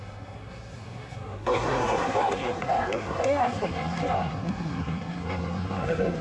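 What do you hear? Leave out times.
A pack of race cars running laps on a dirt oval, their engines rising and falling in pitch as the field comes past.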